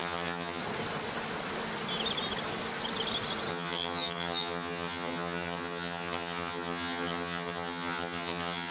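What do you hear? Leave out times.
Waterfall cascading over rock tiers into a pool: a steady rush of falling water.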